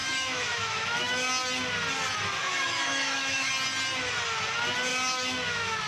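Electric wood planer running loud, its motor whine sliding slowly down in pitch and then quickly climbing back up, twice.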